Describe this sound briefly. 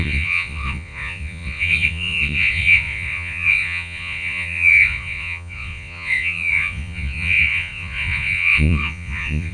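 Many birds calling over one another in a steady, busy chatter of short squawks and chirps.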